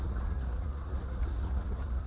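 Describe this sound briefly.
Car interior driving noise picked up by a dashcam: a steady low engine and tyre drone, with a few sharp knocks or rattles as the car rolls over a cracked, patched road.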